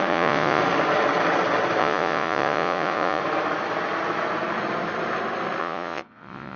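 Mil Mi-172 twin-turbine helicopter flying overhead, its rotor and turbine noise loud and steady. About six seconds in the sound drops suddenly to a fainter, more distant helicopter.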